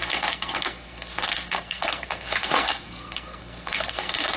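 Stiff Lavazza coffee bag crinkling and crackling in quick, irregular clicks as it is handled and cut open at the top.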